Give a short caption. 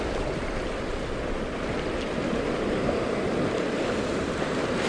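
Ocean waves breaking and surf washing, with wind buffeting the microphone.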